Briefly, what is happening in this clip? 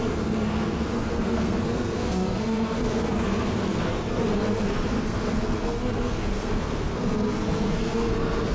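Many honeybees flying in and out of a hive entrance, their wings making a steady, continuous buzzing hum.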